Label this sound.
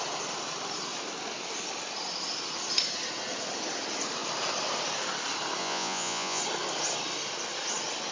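forest ambience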